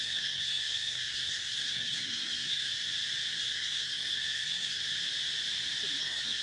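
Steady, high-pitched insect chorus of crickets or cicadas, droning without a break.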